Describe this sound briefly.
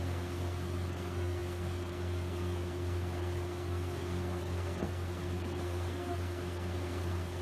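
A yacht's engine drones steadily under way, a constant low hum over the hiss of water rushing past the hull.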